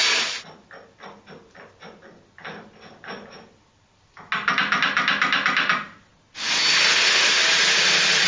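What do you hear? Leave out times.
Electric drill spinning the steel-bolt worm of a homemade worm gear, driving the brass worm wheel.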